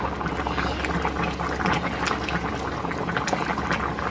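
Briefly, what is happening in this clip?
A pui shak and fish-head curry boiling hard in a metal karahi: a steady bubbling with a dense crackle of small pops.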